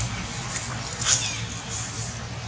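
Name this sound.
bird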